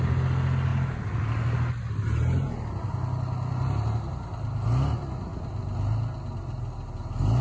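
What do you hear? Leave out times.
Mini bulldozer's diesel engine working hard, revving up and easing off again and again as it pushes soil, with a few sharp knocks along the way.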